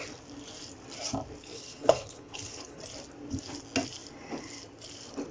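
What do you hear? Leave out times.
Wooden spatula stirring and scraping a dry spinach and coconut stir-fry around a nonstick frying pan: irregular scrapes and light knocks.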